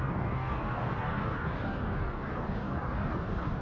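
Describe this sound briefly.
Wind rushing over the microphone of a motorcycle riding at about 50 mph, with the bike's engine running steadily underneath.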